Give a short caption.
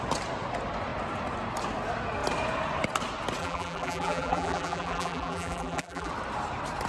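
Pickleball play in a large indoor hall: repeated sharp hits of paddles striking the plastic ball, over a steady wash of indistinct voices from around the hall.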